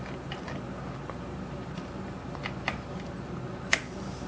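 Small sharp clicks of a hook pick working the pin stack of a brass Yale-style euro cylinder lock during single-pin picking, the loudest click about four seconds in, over a steady low background hum.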